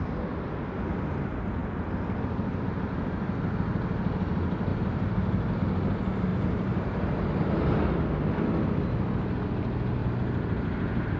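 Road traffic on a roundabout: cars passing and a rigid box lorry's diesel engine running as the lorry moves slowly round. It is a steady hum that rises a little about two-thirds of the way in.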